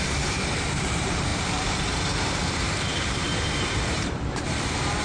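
GMP 2100 electric pressure washer (3 HP, 160 bar) running, its motor and pump droning under the hiss of the high-pressure water jet. The jet's hiss drops out for a moment about four seconds in while the motor keeps running.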